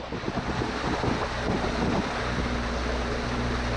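Boat engine running steadily under way, a low drone under the rush of water and wind on the microphone. The noise is uneven for the first couple of seconds, then settles.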